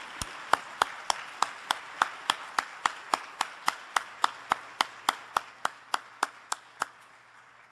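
Audience applauding, with one clapper close to the microphone clapping steadily about three times a second over the fainter applause of the room, which fades away toward the end.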